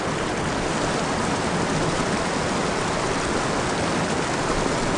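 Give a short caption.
Small mountain creek rushing over rocks and fallen logs, a steady hiss of moving water.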